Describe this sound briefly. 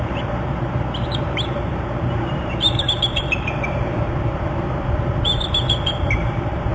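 Male bald eagle giving alert calls: four bursts of high, chirping notes that step down in pitch.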